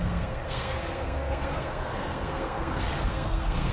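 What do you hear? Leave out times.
Track-tamping machine at work.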